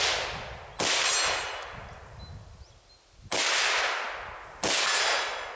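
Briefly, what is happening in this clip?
Seven single rifle shots from an AR-style rifle firing remanufactured .223 Remington 55-grain full metal jacket rounds, spaced unevenly, each ringing out into a long echo.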